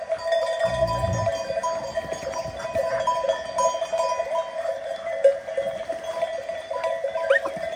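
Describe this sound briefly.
Many livestock bells clinking and ringing at once, continuously, as a flock moves about.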